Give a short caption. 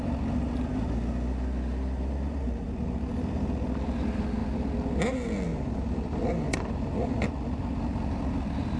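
Yamaha R1 sport bike's crossplane inline-four with an aftermarket exhaust, running under way at speed.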